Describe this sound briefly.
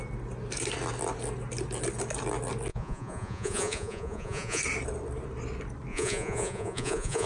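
Kittens batting the balls around a plastic three-tier cat track toy: irregular clicks, knocks and short rattles of the balls and paws on the plastic.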